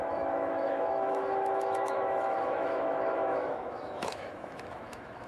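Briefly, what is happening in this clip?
Freight locomotive air horn sounding.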